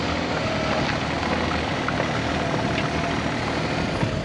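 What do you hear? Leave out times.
Terex mini excavator's diesel engine running steadily, with a few sharp knocks from the machine.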